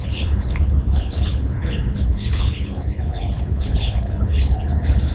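Fingers squeezing and mixing soft boiled rice on a steel plate: a run of small irregular wet clicks and squelches, over a low steady hum.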